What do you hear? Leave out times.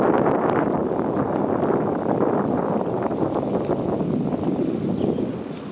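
Wind and riding noise on the microphone of a camera carried on a moving bicycle.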